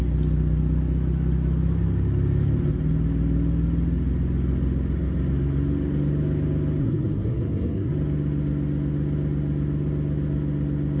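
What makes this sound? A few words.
car exhaust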